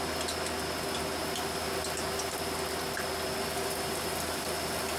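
Wrapped rolls deep-frying in a steel pot of hot oil: steady sizzling with many small crackles and pops, and one louder pop a little before the middle.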